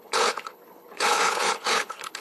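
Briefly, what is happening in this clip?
Baby Lock Sofia 2 sewing machine zigzag-stitching in short starts and stops, about a dozen bursts with brief pauses between them as the fabric is repositioned.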